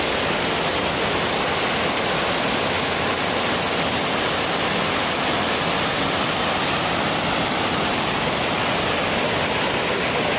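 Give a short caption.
River water rushing, a steady, even rush of flowing water.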